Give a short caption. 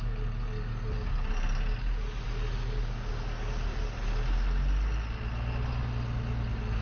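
Tata tipper truck's diesel engine running as the truck reverses, heard from inside the cab, its note changing as the driver works the throttle.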